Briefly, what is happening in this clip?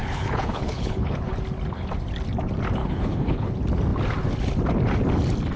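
Steady wind buffeting the microphone, with water lapping against the hull of a kayak.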